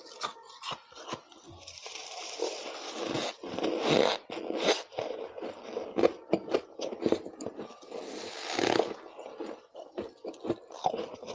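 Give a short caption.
A gloved hand scraping and crushing thick, fluffy freezer frost.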